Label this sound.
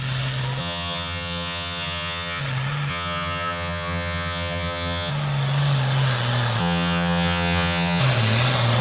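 tractor engine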